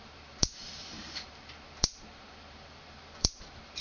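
Cyclops Brute electric fence charger (10 joules stored, 8 output) arcing across a small spark gap between the ground lead and the fence terminal. Three sharp snaps come about a second and a half apart, one with each output pulse, from a charger putting out around 10,000 volts.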